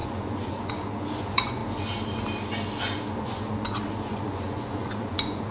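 Kitchen utensils clinking against dishes: a few sharp knocks and a stretch of scraping, over a steady low hum.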